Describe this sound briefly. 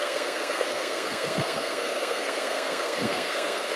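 Steady rush of a mountain stream's water over stones, with a few faint knocks underneath.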